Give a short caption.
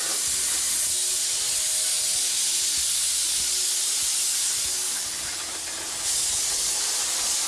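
Steam locomotive standing with steam hissing loudly and steadily.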